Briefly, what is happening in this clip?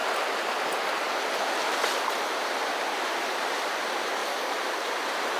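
Fast river water rushing steadily over a rocky riffle.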